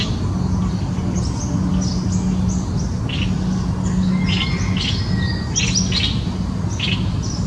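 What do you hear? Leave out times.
Small birds chirping.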